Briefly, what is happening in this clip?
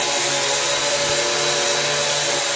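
Small quadcopter drone's electric motors and propellers whining steadily in flight.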